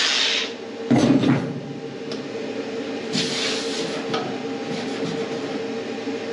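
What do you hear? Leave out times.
Angle grinder on an aluminium tank winding down.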